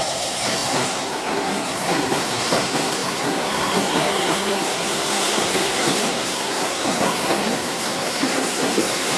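Keihan 3000-series electric train pulling along a station platform, its motor whine rising slowly in pitch as it gathers speed over the wheels' steady clatter and rumble on the rails.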